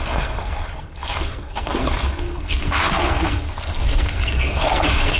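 Water splashing and sloshing in a shallow pond as a cast net holding thrashing fish is gathered up and hauled out, with uneven splashes that are loudest about two and a half seconds in and again near the end.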